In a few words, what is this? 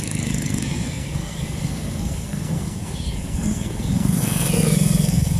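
motorcycle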